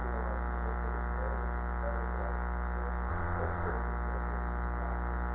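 Steady electrical mains hum: a low, unchanging drone.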